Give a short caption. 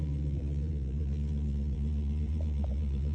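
Dodge Challenger SRT Hellcat Redeye's supercharged 6.2-litre HEMI V8 idling steadily.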